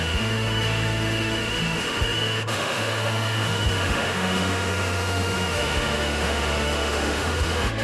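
Electric hand mixer with a whisk attachment running steadily, whipping cream in a stainless steel bowl: a steady motor whirr with a thin high whine. The whirr breaks off briefly twice, about a third of the way in and near the end.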